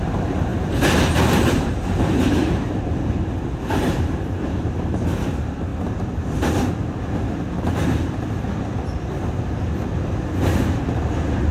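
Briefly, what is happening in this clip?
Osaka Metro Midosuji Line train running at speed on elevated track, heard from the front cab: a steady rumble of wheels on rails with irregular clacks over the rail joints.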